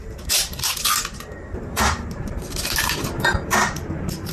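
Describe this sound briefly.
Kitchen handling sounds: a string of irregular sharp taps, clinks and knocks as eggs are cracked into a glass measuring jug, their shells handled and broken open, with the glass and a metal whisk clinking.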